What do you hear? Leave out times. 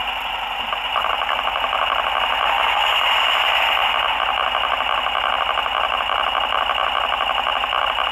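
ATV riding on a paved road, heard through a cheap vehicle-mounted camera: a steady rush of wind and engine noise.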